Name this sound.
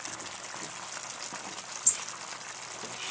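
simmering broth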